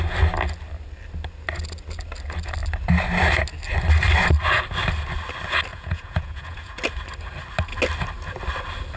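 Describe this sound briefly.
Longboard wheels rolling over asphalt with wind buffeting the camera's microphone: a steady low rumble broken by several louder rushes and scrapes.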